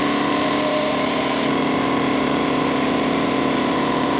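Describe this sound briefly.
Sanborn 60-gallon upright shop air compressor running steadily, its belt-driven pump and electric motor charging the tank after a check-valve and transfer-tube repair.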